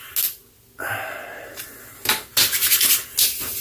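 A plastic bottle of HeadBlade Head Lube lotion being opened and used: a sharp click of the cap under half a second in, then a cluster of small clicks and rattles in the second half.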